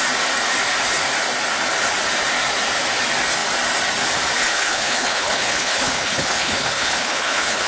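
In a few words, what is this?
steam locomotive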